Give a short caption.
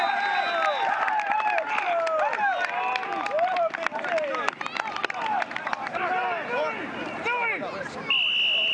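Many voices talking and shouting over one another, with no single voice standing out.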